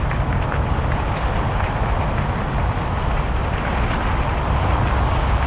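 Bicycle rolling along a gravel and dirt trail: a steady low rumble of tyres and wind on the microphone, with small scattered clicks from loose stones.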